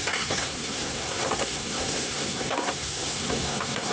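Sliced meat and vegetables sizzling steadily in non-stick frying pans, with a few short scrapes and taps as a spatula stirs the food against the pan.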